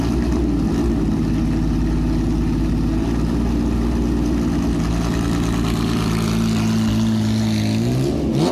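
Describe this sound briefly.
Lancia Stratos rally car's Ferrari Dino V6 engine running at a steady speed.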